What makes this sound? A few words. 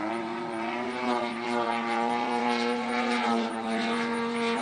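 model airplane engine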